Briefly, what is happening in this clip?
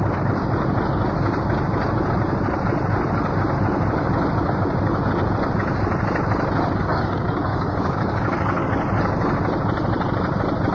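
British Rail Class 24 diesel locomotive's Sulzer six-cylinder engine running steadily.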